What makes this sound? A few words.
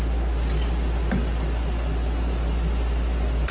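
air stapler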